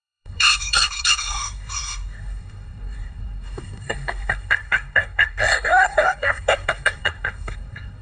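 High-pitched squeaking: a quick run of near-identical squeaks about half a second in, then after a pause a longer string of wavering squeaks and short whines with light clicks.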